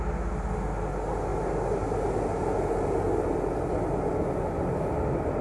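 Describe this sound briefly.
Light-rail (Stadtbahn) car running through a tunnel, heard from inside the car: a steady rumble of wheels on rail and running gear that swells and eases a few times.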